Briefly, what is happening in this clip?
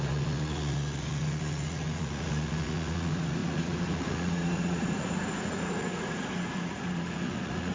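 Class 222 Meridian diesel-electric multiple unit pulling away from a platform, its underfloor Cummins diesel engines running.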